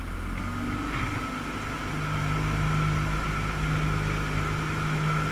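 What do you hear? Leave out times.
Small boat's motor running steadily and faintly as the boat moves along, a low hum with a thin steady high whine above it.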